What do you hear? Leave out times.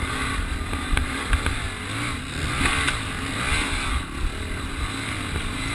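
Dirt bike engine running and revving while ridden over a rough, rutted trail, with sharp knocks and clatter as bumps jolt the bike.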